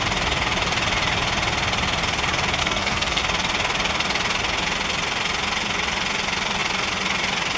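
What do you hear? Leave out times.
Boeing 747-400's four General Electric CF6-80C2 turbofans at takeoff power as the jet rolls away down the runway.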